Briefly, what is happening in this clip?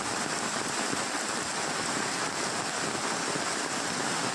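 Steady rushing hiss of heavy rain and flowing floodwater.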